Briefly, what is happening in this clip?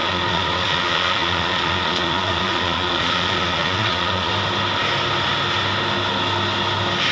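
Copra dryer with automatic stirrer running, a steady mechanical hum and whir with no change, while it discharges the dried copra.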